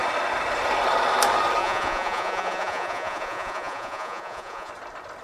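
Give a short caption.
Vertical milling machine's spindle motor running with a drill chuck fitted.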